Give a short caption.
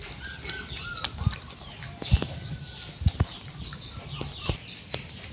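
A dog eating from a plastic plate on gravel: irregular clicks and knocks of its chewing and of the dish, with faint bird chirps behind.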